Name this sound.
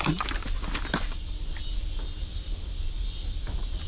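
spray bottle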